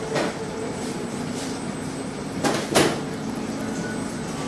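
Fried chicken being handled and eaten from a paper-lined basket: three brief crackly rustles, one just after the start and two close together a little past halfway, over a steady background hum.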